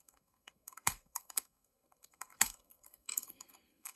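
Sharp plastic clicks and snaps from a speedcube's centre cap being prised off, the loudest snap about two and a half seconds in, then a quick run of small clicks near the end.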